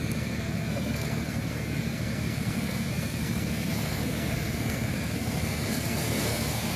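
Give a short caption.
Steady low rumble of wind on the microphone, with small waves washing at the water's edge.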